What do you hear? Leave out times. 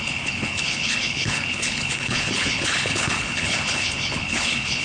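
Basketball bouncing and players' sneaker footsteps on an outdoor court: a handful of sharp knocks.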